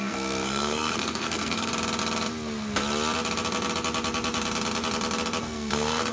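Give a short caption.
Motorcycle engine running through an aftermarket KOU racing exhaust.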